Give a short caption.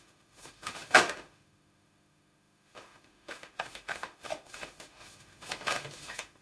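A deck of oracle cards being shuffled by hand: runs of quick flicking and slapping of card edges, broken by a few short pauses.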